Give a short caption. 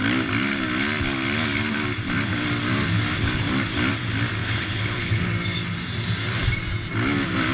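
Racing quad's engine, heard from on board, revving up and falling off again and again as the rider works the throttle and gears around a dirt track.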